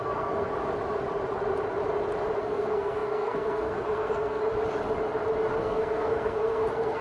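RadMini electric bike's geared rear hub motor whining steadily under pedal assist, its pitch rising slightly as the bike picks up speed. Wind rumbles on the microphone underneath.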